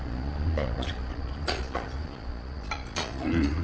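Scattered light clicks and taps of metal chopsticks against dishes at the table, a few times over the few seconds, over a low steady background hum.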